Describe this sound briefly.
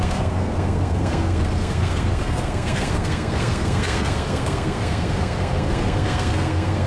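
Scania OmniCity N230UD double-decker bus heard from inside the saloon while under way: a steady low diesel engine drone with road noise and rattling of the interior fittings.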